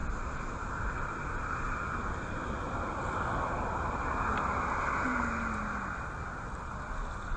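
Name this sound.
wind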